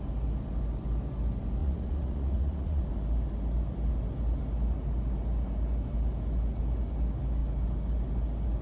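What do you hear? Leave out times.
Steady low rumble of idling vehicles in stopped traffic, heard from a stationary car.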